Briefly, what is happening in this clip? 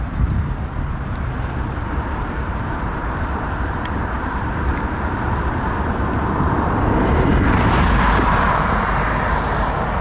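A vehicle passing by.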